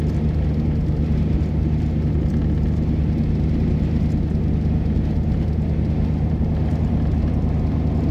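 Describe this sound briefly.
A car's engine and road noise heard from inside the cabin while driving on a snow-covered road.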